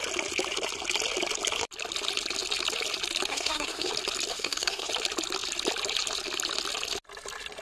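Running water, a steady trickling splash. It breaks off abruptly twice, and is quieter after the second break.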